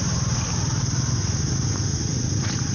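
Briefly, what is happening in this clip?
Steady outdoor background noise: a loud, constant high-pitched hiss over a low rumble, with a few faint clicks.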